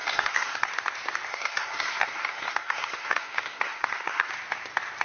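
Audience applauding for a prize-winner, the clapping thinning out and stopping near the end.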